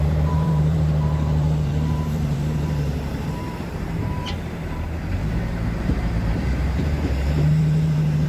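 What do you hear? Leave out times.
Heavy tipper dump truck's diesel engine running with a loud, low drone.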